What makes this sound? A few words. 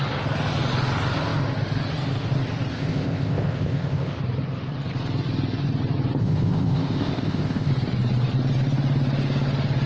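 engine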